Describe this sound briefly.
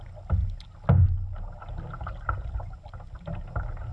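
Kayak paddling.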